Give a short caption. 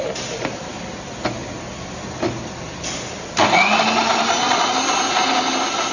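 A few light knocks and clinks as the mixie jar is handled.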